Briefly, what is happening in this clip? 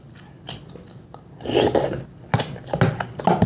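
A person chewing and eating meatballs close to the microphone, with frequent short clicks and scrapes of a metal fork in a plastic food container.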